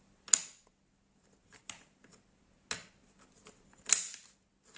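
Wooden jigsaw puzzle pieces clicking and knocking against each other and the table as they are fitted together. There are two sharper clacks, about half a second in and about four seconds in, with lighter taps between.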